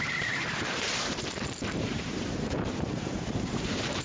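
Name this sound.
wind noise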